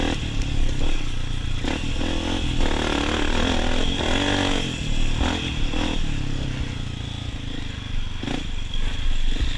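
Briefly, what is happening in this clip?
Honda CRF250F dirt bike's single-cylinder four-stroke engine being ridden hard off-road, revving up and dropping back again and again with the throttle, with some clattering from the bike over rough ground.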